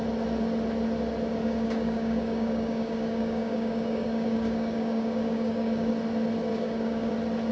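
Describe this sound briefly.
Steady electrical mains hum from the dimmer-and-variac lamp test rig, two strong even tones with fainter ones above.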